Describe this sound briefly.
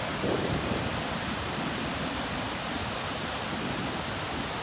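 A broad waterfall pours over a rock ledge, and its water rushes and churns through the rocks below in a steady, loud rush.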